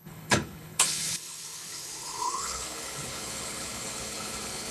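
Compressed air of a Trico mist coolant system hissing steadily, after a couple of sharp clicks at the start, with a short rising whistle about two seconds in. The whistling comes from a hole leaking air in the coolant system's air line.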